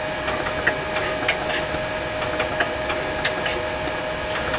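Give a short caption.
Solder-paste stencil printer running while it places PCB support pins: a steady machine tone with irregular clicks.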